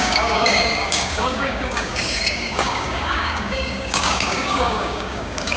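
Badminton rally in a sports hall: about four sharp racket-on-shuttlecock hits, a second or more apart, the loudest about four seconds in, with shoes squeaking briefly on the court mat between them.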